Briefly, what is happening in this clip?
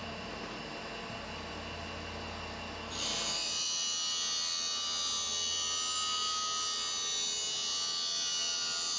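Reel grinder's abrasive wheel relief-grinding the steel blades of a lawn-mower reel at a 30° relief angle, a loud, steady grinding hiss that eases and swells as the wheel works along the blades.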